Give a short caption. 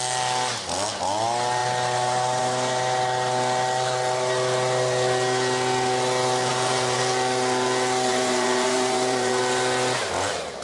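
Small handheld gas leaf blower running at high throttle while blowing leaves.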